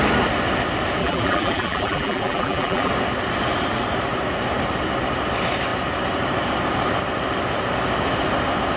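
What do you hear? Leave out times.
Steady, unbroken mechanical noise of heavy machinery running.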